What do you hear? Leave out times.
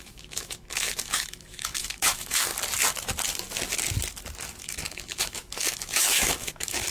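Stacks of trading cards being handled, shuffled and set down on a table mat.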